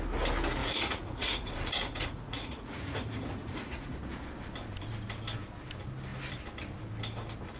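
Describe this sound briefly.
Small metal clicks and clinks in irregular quick runs as hand tools and parts are worked on a scooter's four-stroke cylinder head.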